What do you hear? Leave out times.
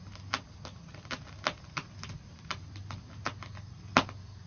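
Scattered sharp clicks and taps at irregular intervals.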